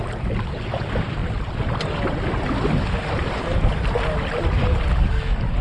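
Water rushing along the hull of a small sailboat under way, with wind rumbling on the microphone. A single short tick comes about one and a half seconds in.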